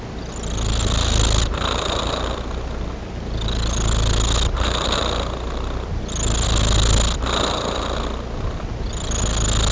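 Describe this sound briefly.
Domestic tabby-and-white cat purring while dozing.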